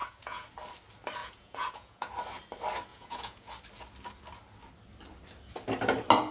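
A wooden spatula scraping and knocking fried grated coconut out of a frying pan into a plate of cooked rice, with repeated short scrapes and clinks. A louder flurry near the end as the rice is stirred in the plate.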